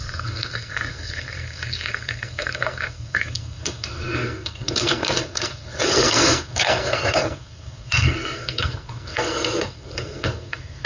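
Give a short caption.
A spoon stirring coffee in a ceramic mug, clinking and scraping irregularly against the sides.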